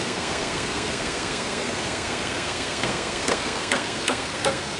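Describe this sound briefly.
Hammer nailing boards on a small wooden plank roof.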